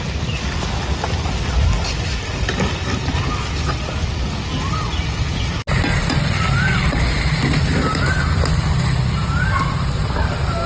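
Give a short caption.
Pangash fish pieces frying in a little oil in an iron kadai: a steady sizzle with occasional sharp clicks. The fish's water has cooked off and it has released its own oil, so it is frying dry and browning.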